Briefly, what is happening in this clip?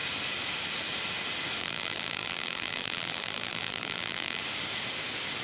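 Handheld electric diamond core drill running steadily as its water-fed core bit cuts into a wall: a continuous motor whine with a high hiss.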